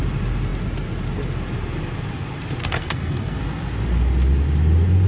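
A 2014 Ford Focus driving, heard from inside the cabin: steady low road rumble, with a louder low drone building from about four seconds in. The driver takes the drone for a worn wheel bearing, front or rear.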